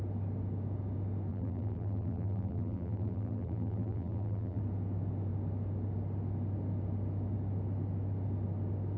Sound effects > Vehicles
ATR Engine noise inside the cabin
Noise of a propeller engine of an ATR airplane recorded mid flight from inside the passenger cabin.